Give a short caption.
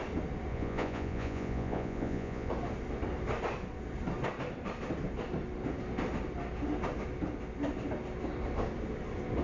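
Running sound of a Taiwan Railway EMU400 electric multiple unit heard from inside the passenger car: a steady rumble and hum with frequent irregular clicks of the wheels over rail joints.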